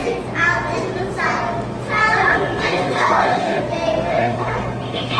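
Young children's voices speaking lines in several short phrases, over a steady low hum.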